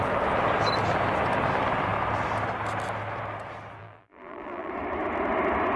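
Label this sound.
jet engine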